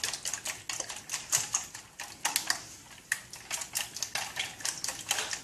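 A whisk beating raw eggs in a clear container, clicking rapidly and unevenly against its sides, with a brief lull about halfway through.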